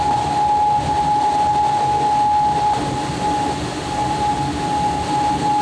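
Steady rushing noise of a ramen kitchen, with a constant high whine from running equipment and a lower hum joining about halfway, as tonkotsu broth gushes from a tilted steam kettle through a mesh strainer into a stockpot.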